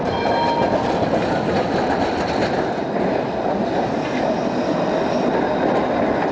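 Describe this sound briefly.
Bombardier Eurotram rolling past at close range, a steady rumble of wheels on rail.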